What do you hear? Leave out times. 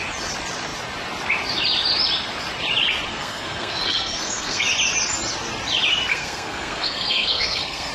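Songbirds singing: a continuous run of short, high, quickly falling chirping notes, heard over a faint steady hiss.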